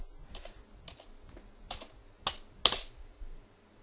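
A handful of separate computer keyboard key presses, about five sharp clicks spread over three seconds, as selected text in a code editor is deleted.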